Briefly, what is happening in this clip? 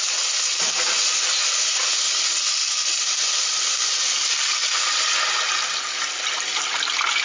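Diced meat sizzling and crackling as it fries in a hot stainless steel pot.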